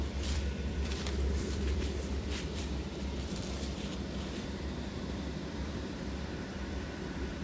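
Steady low hum of the electric blower fans that keep inflatable yard decorations inflated. Irregular crackles of dry leaves crunching underfoot during the first half, which then stop.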